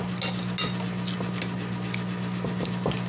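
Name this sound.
cutlery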